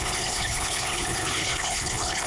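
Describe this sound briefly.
Hewescraft 180 River Runner jet boat under way, powered by a 250 hp BRP Rotax jet: a steady rush of water and wind noise.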